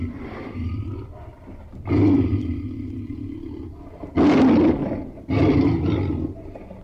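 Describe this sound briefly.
Tiger roaring: a series of about six roars, each starting sharply and fading away.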